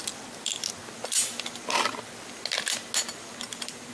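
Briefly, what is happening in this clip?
AR-15 rifle in 5.56/.223 with a lightweight bolt carrier group, fired in rapid semi-automatic strings.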